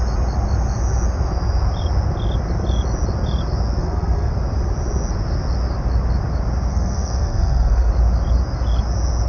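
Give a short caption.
Crickets and other grass insects calling.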